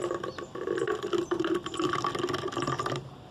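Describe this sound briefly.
Freshly squeezed orange juice poured from a pitcher into a 500 ml plastic bottle, gurgling as the bottle fills, in two spells.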